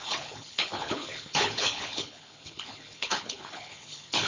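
A metal spoon stirring chicken roast in a large metal pot, scraping and clinking against the sides in irregular strokes, with the masala sizzling underneath.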